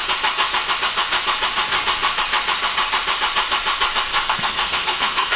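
Four-cylinder car engine being cranked over by its starter motor at about 200 RPM without firing, for a compression test. It has an even, rhythmic chug of about seven beats a second, the even beats matching the balanced compression of all four cylinders (95–100%).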